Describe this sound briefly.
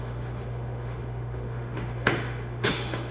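A few short, sharp clicks and knocks from battery cables and terminal hardware being handled on a lithium battery pack.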